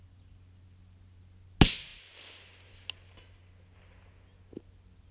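A single shot from a suppressed AR-15 SPR rifle (SilencerCo Omega suppressor) about two seconds in: one sharp report with a short echoing tail.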